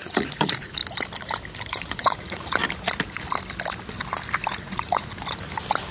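A dog lapping water from a shallow plastic tray: an uneven run of short wet laps, several a second.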